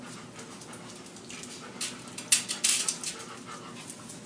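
Wet chewing and lip-smacking from a large mouthful of Skittles, with a cluster of sharp smacks about two and a half seconds in.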